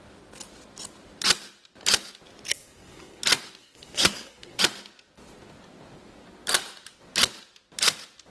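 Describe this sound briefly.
Power drill running in several bursts.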